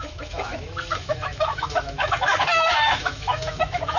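Native chickens clucking around a wire cage trap, with one loud squawking call lasting about a second near the middle.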